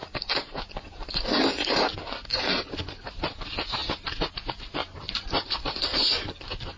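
Close-miked eating of thick noodles in spicy sauce: a few wet slurps early on, then chewing with many quick wet smacks and clicks of the mouth.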